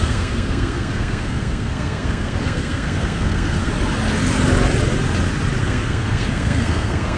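Steady street traffic noise, a continuous low rumble of passing vehicles with no single event standing out.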